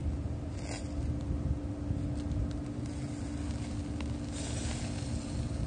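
Steady low rumble with a faint constant hum, and two brief hissing scrapes, about half a second in and again about four and a half seconds in, as lamb skewers are handled in a wire grilling basket over a charcoal grill.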